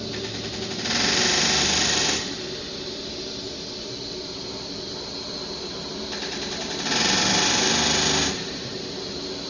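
Drill with a fluted cutter running in two short bursts of about a second and a half each, cutting at a hole in aluminium aircraft skin. A steady hiss runs underneath.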